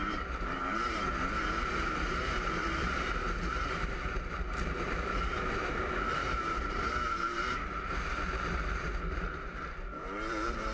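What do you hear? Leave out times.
Yamaha YZ250 two-stroke motocross bike ridden hard, its engine revving up and down through the gears.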